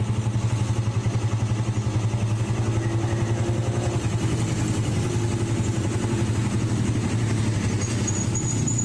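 Vehicle engine idling close by with a steady, fast even pulse. A thin high tone joins it near the end.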